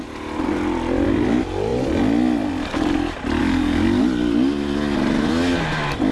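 KTM dirt bike engine revving as the bike pulls away and rides along a trail, its pitch rising and falling again and again with the throttle.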